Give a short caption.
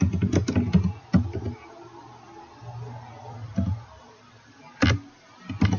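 Typing on a computer keyboard: quick runs of keystrokes in bursts with short pauses.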